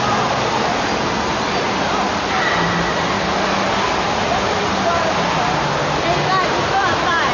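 Steady rushing and splashing of running water in an indoor water park hall, with faint voices of people around it.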